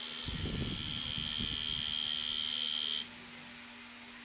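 Tattoo machine buzzing steadily as the needle works into the skin, cutting off a little past three seconds in and starting again near the end. A low rumble of handling noise comes about a second in.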